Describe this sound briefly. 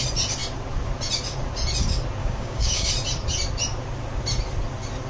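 Sun conure squawking.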